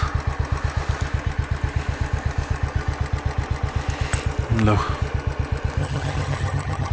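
Motorcycle engine idling, a steady even chugging at about eight beats a second.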